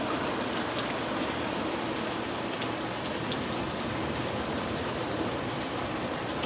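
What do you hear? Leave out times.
Steady rain in a tropical storm.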